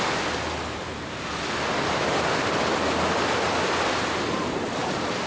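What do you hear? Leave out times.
Ocean waves breaking and washing up the shore.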